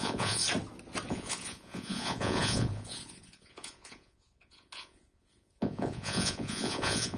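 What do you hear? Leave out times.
Metal bench plane being pushed along the edge of a spruce board, shaving hiss after shaving hiss as the edge is planed square. The strokes come in two long runs, with a short pause between them and a few scattered strokes later.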